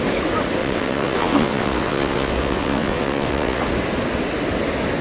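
Steady rush of a shallow river's current flowing around stones and around people wading in it.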